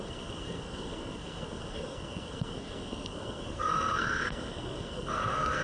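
A crow cawing twice, near the end: two harsh calls, each under a second long, with a few sharp clicks around them.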